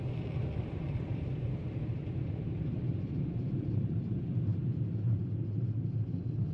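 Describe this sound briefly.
Automatic car wash air dryer blowers running, a loud, low, steady noise heard through the closed SUV's cabin.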